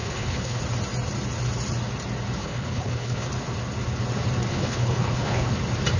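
Broth-dipped tortillas and diced onion and pepper sizzling steadily on a greased flat-top griddle, over a steady low hum. A sharp tap comes right at the end.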